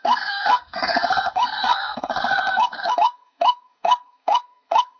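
White-breasted waterhen calling: a harsh, dense croaking chorus over a steady string of short rising notes, about two a second. About three seconds in, the croaking stops and only the repeated notes go on.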